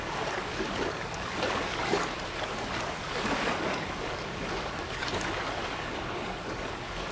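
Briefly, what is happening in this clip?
Small waves lapping on a sandy shore.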